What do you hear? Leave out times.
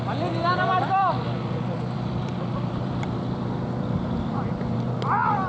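Cricket players calling out on the field, in several short bursts of raised voices.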